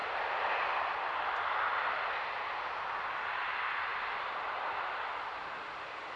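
Boeing 747's four jet engines at take-off power, a loud steady roar that swells and eases as the jet rolls down the runway, dropping a little near the end.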